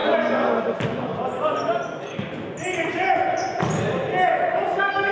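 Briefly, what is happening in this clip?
Futsal ball being kicked and bouncing on the sports-hall floor, with a few sharp knocks, while players shout and call to each other, echoing in the large hall.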